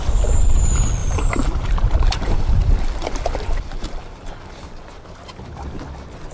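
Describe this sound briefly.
Gusty wind rumbling on the microphone over choppy water lapping at a bass boat's hull, with a few sharp clicks.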